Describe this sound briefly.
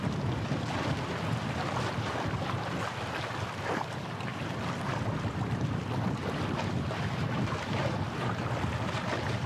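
Wind buffeting the microphone on a seashore, a steady, uneven low rumble, with sea waves washing in underneath.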